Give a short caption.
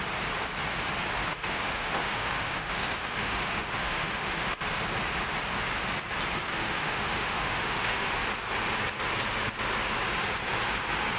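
Heavy rain pouring down steadily in a dense, even hiss.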